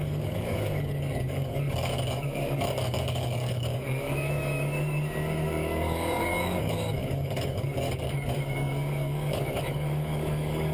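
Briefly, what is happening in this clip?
Renault Mégane N4 rally car's turbocharged four-cylinder engine at full race pace, heard from inside the cockpit, the pitch climbing and stepping through gear changes. Its 'bang bang' anti-lag system is active, keeping the turbo spooled even off the throttle, with sharp cracks from the exhaust on deceleration.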